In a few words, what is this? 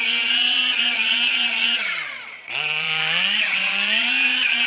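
RC car engine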